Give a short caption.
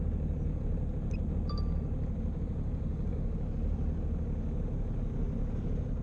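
Jet ski engine running steadily, with wind noise on the microphone.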